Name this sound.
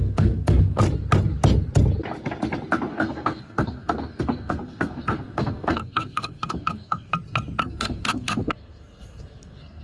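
mortar and pestle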